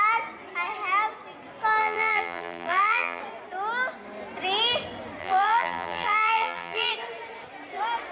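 A child's voice reciting in short phrases into a microphone, the pitch rising sharply on many phrases.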